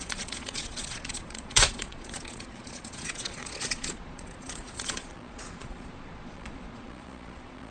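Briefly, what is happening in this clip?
Foil trading-card pack wrapper being torn open and crinkled in the hands: a run of irregular crackles.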